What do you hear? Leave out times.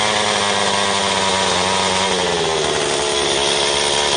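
Small two-stroke carving chainsaw cutting into Douglas fir, the throttle opened and let off over and over.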